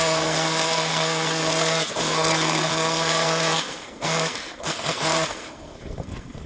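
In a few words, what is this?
hedge trimmer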